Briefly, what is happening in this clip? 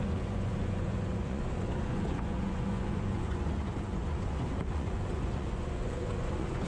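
Sherp amphibious ATV's diesel engine running steadily under way, heard from inside the cab.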